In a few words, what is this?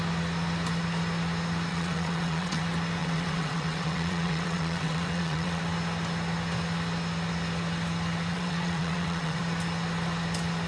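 cooktop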